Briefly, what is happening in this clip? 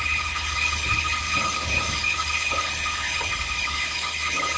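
A tool or machine running continuously with a steady, high-pitched whine over a low rumble.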